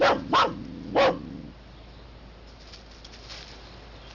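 A dog barks three times within about a second and a half, the first two close together.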